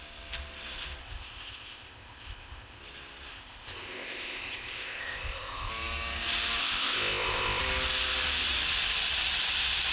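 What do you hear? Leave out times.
A Gilera Runner scooter's two-stroke engine, bored out with a 172 cc Malossi kit, under way, accelerating several times with its pitch rising and falling away between throttle openings.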